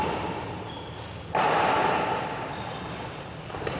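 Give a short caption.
Badminton rally: several sharp racket hits on the shuttlecock and footfalls on the court, each ringing out in the hall.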